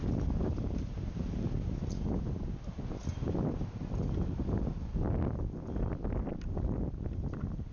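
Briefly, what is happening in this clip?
A steady background hiss.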